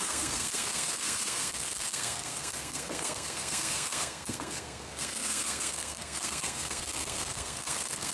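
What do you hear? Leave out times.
Plastic bag of ice cubes crinkling and crunching as it is handled, with the cubes clinking and grinding inside.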